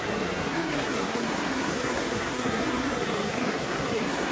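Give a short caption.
Loud, steady jet turbine noise on the flight line.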